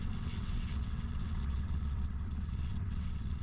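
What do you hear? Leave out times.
Motorcycle engine running steadily at cruising speed, a deep even drone with a rush of wind over it.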